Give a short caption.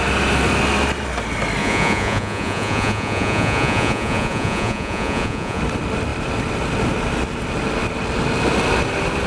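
Triumph Explorer XCa's three-cylinder engine running as the motorcycle rides along a rough grass track.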